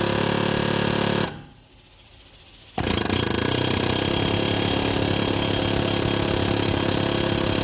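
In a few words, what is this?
air hammer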